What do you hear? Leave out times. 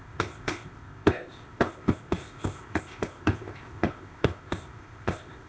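Boxing gloves smacking leather focus mitts in quick combinations: sharp slaps, often two to four in a row, about thirty in all.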